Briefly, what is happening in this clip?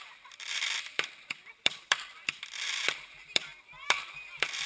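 Consumer fireworks going off: a quick, irregular string of sharp bangs and pops from small aerial shells bursting, over the steady hiss and crackle of a fountain spraying sparks on the ground.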